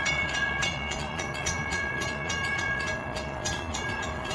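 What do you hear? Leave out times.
Connecticut Southern freight train rolling past: steady noise of steel wheels on rail.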